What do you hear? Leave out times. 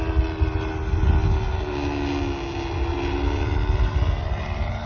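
Radio-controlled model airplane's engine droning in flight.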